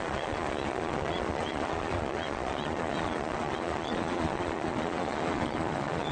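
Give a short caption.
Steady wash of surf, an even rushing noise with faint high chirps dotted through it.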